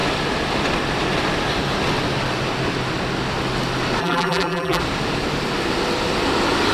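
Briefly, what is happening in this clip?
A motorcycle riding at steady cruising speed: a loud rush of wind noise on the microphone over the engine's low, steady hum.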